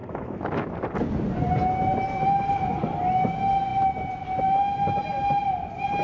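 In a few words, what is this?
steam whistle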